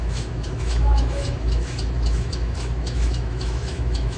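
Silicone pastry brush dabbing and spreading oil over a thin rolled-out maida dough round: quick soft pats, several a second, over a low steady hum.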